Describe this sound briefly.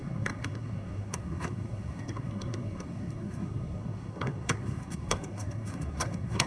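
Scattered small clicks and taps of a screwdriver and crimped wire terminals being worked at a screw terminal block.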